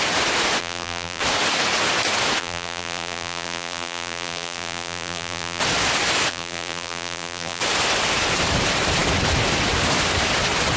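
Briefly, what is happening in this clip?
Steady outdoor hiss of wind.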